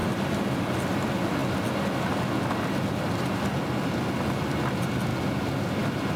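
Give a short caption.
Jet airliner's engines at takeoff thrust, heard from inside the cabin: a steady, loud, even noise through the takeoff roll and climb-out.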